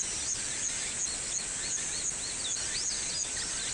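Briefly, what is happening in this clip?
Rural summer-morning ambience.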